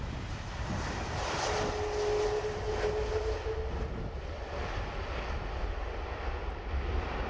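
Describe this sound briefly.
Airbus A330 jet engines in reverse thrust after touchdown on a wet runway.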